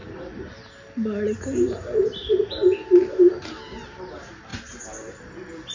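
Birds chirping with short, high calls in a garden. A short run of low, evenly spaced notes sounds about one to three and a half seconds in, and a single sharp click comes near five seconds.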